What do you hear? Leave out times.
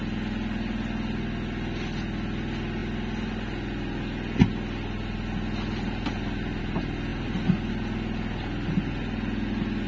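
An engine running steadily with a low, even hum.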